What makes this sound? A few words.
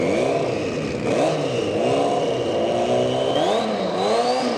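motorcycle engine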